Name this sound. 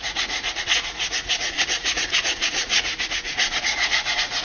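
sandpaper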